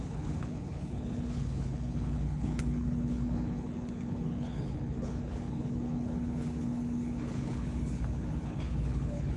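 Steady low rumble and hum of a supermarket: a shopping cart rolling on the hard floor beside open refrigerated display cases, with a held hum running under it and a few light clicks.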